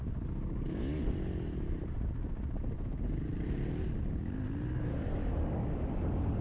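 A dirt bike engine revving up and falling back, about twice, under heavy wind buffeting on the microphone.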